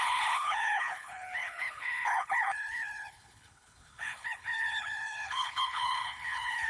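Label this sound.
rooster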